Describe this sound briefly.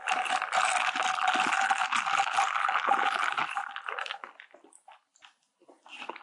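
Close-miked chewing with wet mouth clicks and smacks, irregular and continuous.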